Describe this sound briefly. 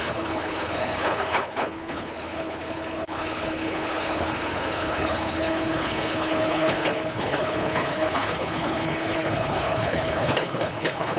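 A slow rail work train carrying rails and yellow gantry cranes rolls past, its wagon wheels rumbling and clicking over the rail joints.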